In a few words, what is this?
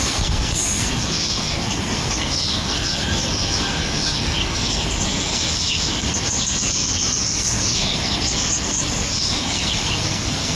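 birds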